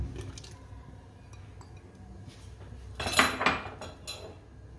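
A bowl knocking and clattering against an aluminium pressure cooker as sliced tomatoes and green chillies are tipped into the pot. There is a soft knock at the start, and the loudest clatter comes about three seconds in, followed by a lighter clink a second later.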